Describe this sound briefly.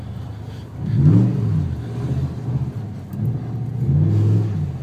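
Vehicle engine revving in repeated surges, about ten in all.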